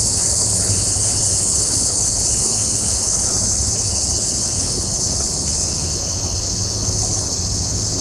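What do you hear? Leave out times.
Insect chorus in the bush.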